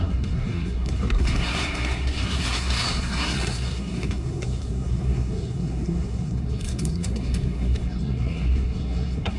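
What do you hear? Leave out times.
Cordless drill driving screws into a boat seat mount plate.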